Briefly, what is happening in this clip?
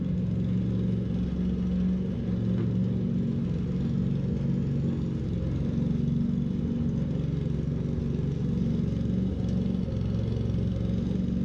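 Walk-behind rotary lawn mower engine running steadily while cutting slightly overgrown grass.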